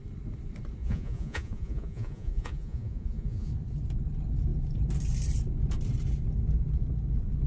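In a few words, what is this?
car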